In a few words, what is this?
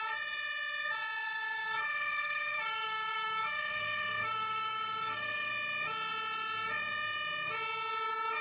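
siren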